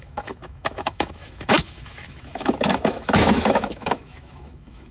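Metal tools and plastic cases clinking and knocking as they are handled and set down in a steel tool drawer. A series of sharp knocks comes at uneven intervals, the loudest a little under two seconds in and a clatter about three to three and a half seconds in.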